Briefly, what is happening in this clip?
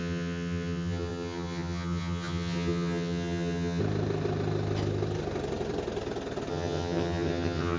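Diesel tractor engine running at a steady speed.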